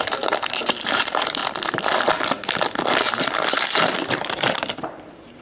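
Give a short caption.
Silver foil wrapper of a Bowman Chrome baseball card pack being pulled open and crumpled by hand.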